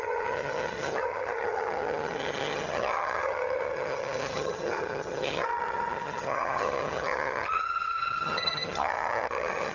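A dog whining and yipping almost without pause, high-pitched, holding each note briefly and then jumping to another pitch.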